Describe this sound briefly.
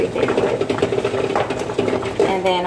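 Chopsticks stirring melted candle wax in a metal pouring pitcher.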